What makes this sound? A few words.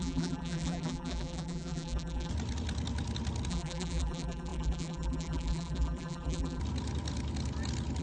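dragster engine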